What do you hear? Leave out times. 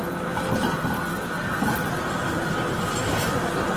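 Manchester Metrolink trams passing each other on street track: a steady run of steel wheels on rail and motors, with steady high tones held above the rumble.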